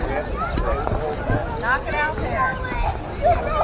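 Indistinct voices of players and spectators chattering and calling out at a baseball field, no clear words.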